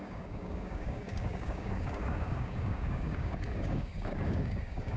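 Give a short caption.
Mountain bike rolling fast down a packed-dirt trail: steady wind buffeting the microphone over the hum and rattle of tyres on dirt.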